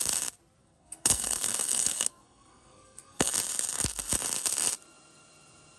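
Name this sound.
welder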